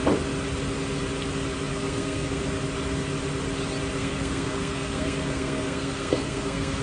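Steady machine hum holding several fixed tones over a low rumble, with two faint clicks, cutting off suddenly near the end.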